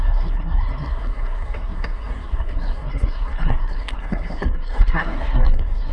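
Steady low rumble of a parked vehicle's cab, with scattered small clicks and crinkles from a paper food wrapper being handled and a breakfast sandwich being eaten.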